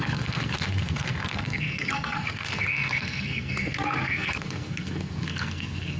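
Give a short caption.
Birds calling in the background, with scattered sharp clicks and knocks of snail shells being handled and dropped into a clay pot.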